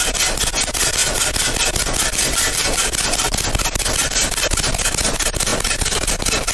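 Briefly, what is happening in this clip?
Hacksaw cutting through a metal exhaust inlet pipe on an old mower muffler held in a vise, in steady back-and-forth rasping strokes.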